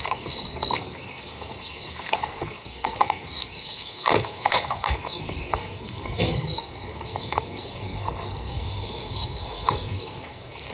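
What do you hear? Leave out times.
Scattered clicks and knocks of plastic and metal as a Stihl MSA 120 C battery chainsaw is handled and its bar and chain are fitted.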